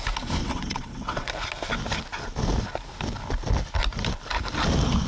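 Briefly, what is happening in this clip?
Hands handling a removed stock steering wheel and working a small white plastic connector clip free from its back: irregular plastic clicks and knocks over a low handling rumble.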